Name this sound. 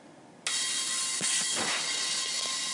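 Tesla coil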